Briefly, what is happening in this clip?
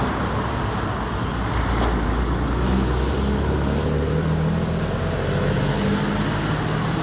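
Steady road traffic: cars and trucks driving past.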